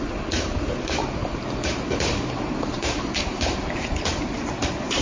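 A run of short, sharp knocks or taps at uneven spacing, about one to two a second.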